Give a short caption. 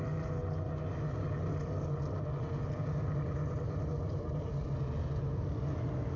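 Race car engines running at speed on the circuit as several cars go by in turn, a loud, continuous engine noise.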